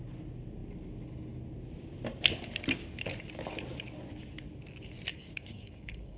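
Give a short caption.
Small handling noises and sharp clicks of hands working at an object on a table.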